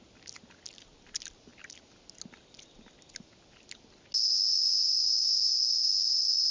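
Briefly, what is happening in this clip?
Tasmanian devil chewing meat: soft irregular crunching clicks.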